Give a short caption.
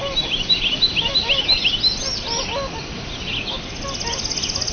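Wild songbirds singing.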